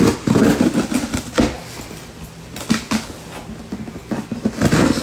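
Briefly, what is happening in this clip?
Packing tape on a cardboard shipping box being cut open with a small handheld cutter: irregular scrapes, knocks and rustles of cardboard.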